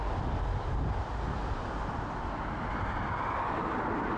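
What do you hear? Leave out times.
City road traffic: a steady rumble of cars on a multi-lane road.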